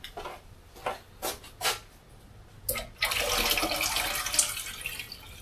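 A few short knocks, then water running and splashing into a vessel for about two seconds, the loudest sound here, while tea for kombucha is being made.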